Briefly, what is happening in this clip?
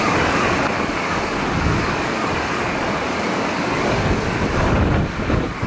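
Wind buffeting the microphone over the steady rush of a rough sea breaking in whitecaps.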